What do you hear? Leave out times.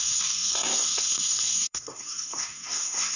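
Tempering in hot sesame oil in a kadai: a few scattered crackles.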